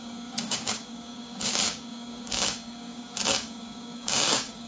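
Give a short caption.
MIG wire-feed welder making a string of short tack welds on thin sheet-steel door skin.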